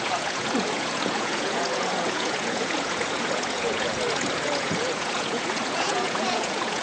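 Steady outdoor ambience: an even rushing hiss with a faint, indistinct murmur of people's voices throughout.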